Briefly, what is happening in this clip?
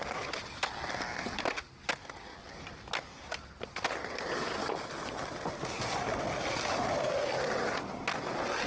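Skateboards rolling over concrete and paving, broken by many sharp pops, clacks and landings of street tricks.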